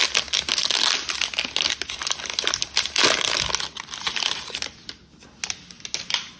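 Crinkly plastic wrapper of an NBA Hoops trading-card fat pack being torn open and crumpled by hand, a dense run of sharp crackles loudest about three seconds in. After about five seconds it dies down to a few faint ticks.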